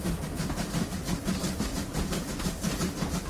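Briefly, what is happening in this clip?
GWR Collett Goods 0-6-0 steam locomotive running along the line, heard from its side.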